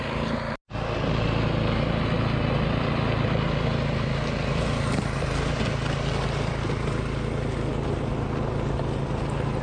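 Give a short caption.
Troy-Bilt Storm 2410 two-stage snowblower's Powermore single-cylinder engine running steadily under load as the auger and impeller throw snow.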